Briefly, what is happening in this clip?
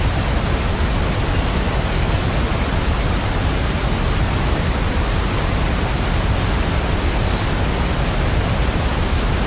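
Steady rain as an even, unbroken hiss, heaviest in the low end, with no single drops or thunderclaps standing out.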